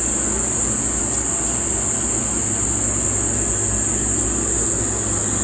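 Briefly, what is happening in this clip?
Steady high-pitched chorus of insects, over a constant low hum.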